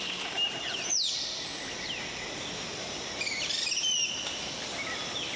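Rainforest ambience: birds calling with short high chirps and whistles over a steady insect hiss, one falling whistle about half a second in and a quick run of chirps near three and a half seconds in.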